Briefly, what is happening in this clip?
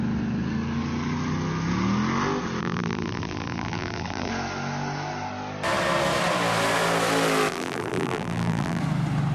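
Drag-racing cars' engines revving and accelerating hard down the strip, their pitch rising and falling through the gears, in several clips cut together.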